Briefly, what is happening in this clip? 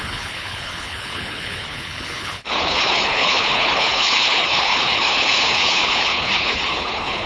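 Steady rushing noise of wind and water.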